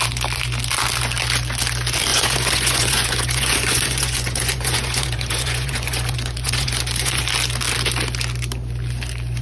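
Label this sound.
plastic bag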